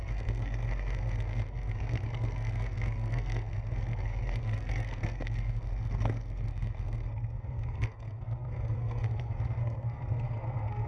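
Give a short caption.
Steady low rumble and rattle of a bicycle rolling over a brick-paved street, heard through a handlebar-mounted GoPro's housing, with frequent knocks from the bumps.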